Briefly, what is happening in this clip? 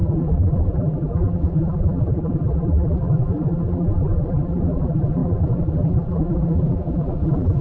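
Steady road and tyre rumble with engine noise inside a car's cabin while cruising at highway speed.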